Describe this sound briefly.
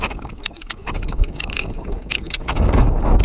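Hand hammer striking a steel chisel against rock to cut around a fossil: a rapid, uneven run of sharp metallic clinks with a short ring.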